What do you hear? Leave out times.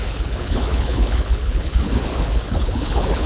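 Small wind-driven waves lapping and washing over a pebbly lakeshore: a steady rippling wash that swells and eases, with a low rumble of wind underneath.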